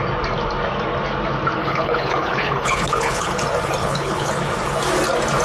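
Bathroom sink tap running, the stream of water splashing over a small dog held under it in the basin.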